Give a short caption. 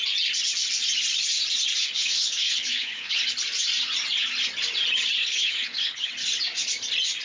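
Many budgerigars warbling and chattering together, a dense, unbroken stream of fast high chirps.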